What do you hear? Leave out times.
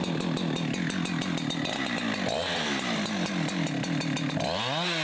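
Two-stroke chainsaw ripping a log lengthwise.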